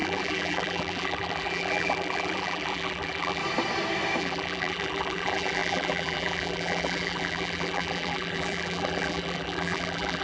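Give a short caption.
A train rolling past continuously.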